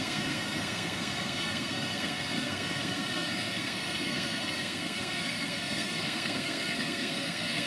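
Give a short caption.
The Vadu Crișului waterfall: a steady, even rush of falling water.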